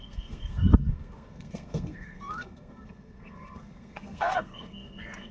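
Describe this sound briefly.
House crows cawing as they squabble over food.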